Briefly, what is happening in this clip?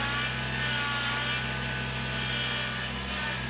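Kubota BX23S compact tractor's three-cylinder diesel engine running steadily while the tractor works dirt with its front loader.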